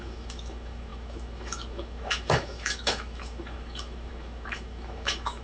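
A person eating quietly, chewing with a handful of short sharp clicks and smacks, the loudest about two and a half seconds in and a few more near the end.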